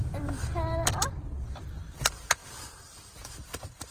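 Low engine rumble inside a pickup's cab as the truck comes to a stop in neutral. The rumble fades about halfway through, with brief voice sounds early on and a few sharp clicks later.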